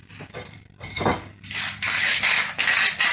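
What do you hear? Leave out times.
Salt grinder twisted over a jacket potato in quick rasping strokes, coarse salt falling onto a ceramic plate.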